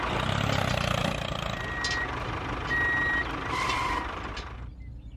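Two beeps of a vehicle's reversing alarm, each about half a second long and about a second apart. They sound over a broad rushing noise that fades out near the end.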